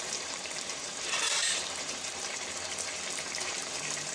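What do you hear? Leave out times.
Poa fish curry simmering in a pan, a steady bubbling hiss.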